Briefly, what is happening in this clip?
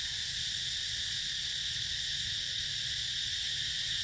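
A steady, unbroken high-pitched insect chorus droning, with a low rumble beneath it.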